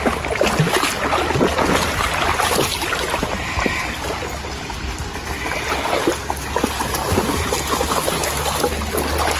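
Water splashing and sloshing as feet and dog paws wade through a shallow, slow-flowing creek, with irregular small splashes over the low run of the stream.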